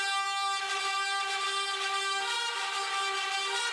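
Brass band playing long held chords, the notes changing every second or so.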